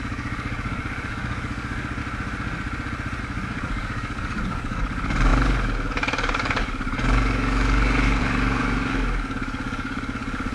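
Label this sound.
ATV engine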